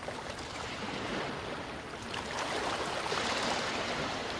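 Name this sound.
ocean waves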